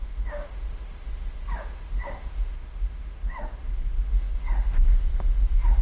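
American foxhound baying on a fox track: short, faint yelping calls, about six at irregular intervals, which is the hound giving tongue while it drives the fox. A low rumble on the microphone grows louder in the second half.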